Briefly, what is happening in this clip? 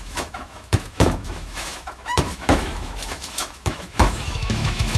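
Gloved punches landing on a 75-pound UFC heavy bag: about nine dull thuds at an uneven pace, in ones and quick pairs.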